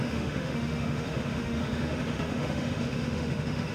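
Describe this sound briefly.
Engines of vintage military vehicles idling and running slowly in a parade queue: a steady, even low hum with no sharp changes.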